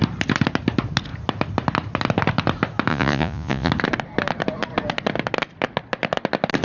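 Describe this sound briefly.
Rapid, irregular gunfire during a military live-fire exercise.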